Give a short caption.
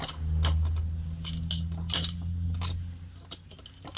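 Irregular small clicks and taps of fingers handling a small radio's circuit board, wires and plastic housing.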